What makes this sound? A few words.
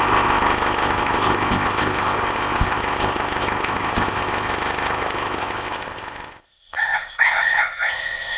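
tractor engine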